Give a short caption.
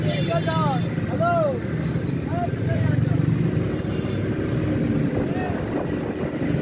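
Small motorcycle engine running while riding through town traffic.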